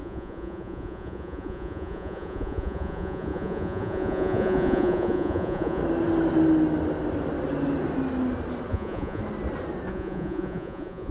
Sound effects > Vehicles
Tram sound
Tram, city